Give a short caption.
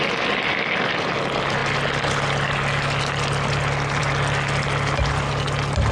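Sauce simmering and bubbling around fish fillets in a nonstick frying pan, with a plastic spatula now and then clicking and scraping against the pan as the pieces are turned.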